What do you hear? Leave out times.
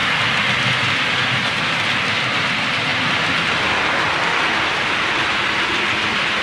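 OO gauge model trains running on the layout's track: a steady, even rolling noise of wheels and motors.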